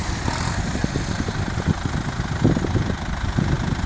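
Farm tractors' diesel engines idling together, a steady low running sound with small irregular knocks.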